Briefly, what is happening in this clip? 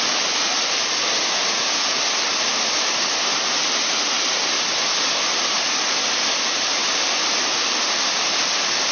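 Waterfall pouring over rock into a pool: a loud, steady rush of falling water that does not change.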